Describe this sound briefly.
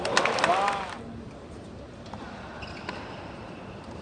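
Low background of a tennis stadium crowd during play.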